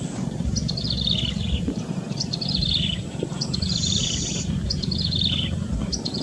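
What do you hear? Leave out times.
Yellow-bellied prinia calling.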